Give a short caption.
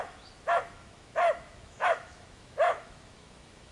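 Dalmatian barking angrily.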